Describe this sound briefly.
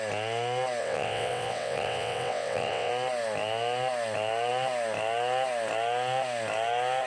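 Two-stroke Stihl chainsaw cutting through a log at high revs.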